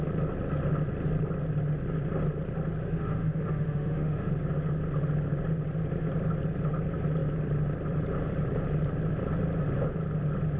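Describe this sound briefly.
Outboard motor running steadily at cruising speed, heard from aboard a small aluminum fishing boat under way, with water rushing and splashing along the hull.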